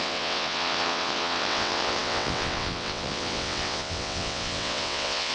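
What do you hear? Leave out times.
Small sea waves breaking and washing up on a sandy beach, a steady hiss.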